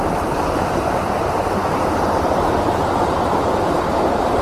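Fast-flowing river water rushing with a steady, even sound.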